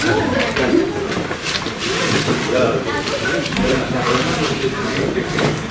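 Indistinct voices of several people talking in a room, with two short sharp knocks about half a second in.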